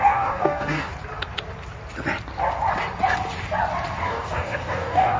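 Puppy making repeated short, high-pitched calls while playfully mouthing and tugging at a person's hands.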